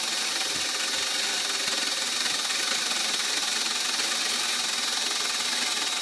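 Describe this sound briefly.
CNC milling machine's end mill cutting a clear plastic block in a clean-up pass after the rough cut.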